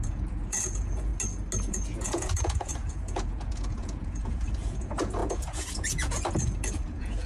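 Sharp metallic clinks and knocks from fittings on a houseboat's deck, the loudest about half a second in with a short ring after it, over a low steady rumble.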